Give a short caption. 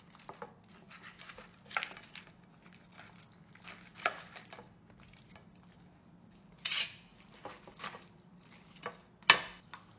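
A knife cutting up a roast chicken on a plate: crisp skin crackling, and the blade tapping and scraping against the plate in many small clicks.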